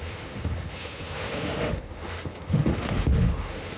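Cardboard box being opened and its packing handled: flaps rustling and scraping, then a few dull thumps about three seconds in, the loudest of them a single knock.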